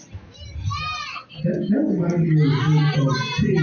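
Spectators' voices at ringside: a child's high shout about a second in, then a long, held low voice from about halfway.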